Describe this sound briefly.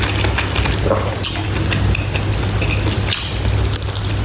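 Close-miked eating sounds: a metal spoon scooping through a bowl of pork bone soup, broth dripping and splashing, with scattered clicks and taps of the spoon and mouth sounds of eating, over a steady low hum.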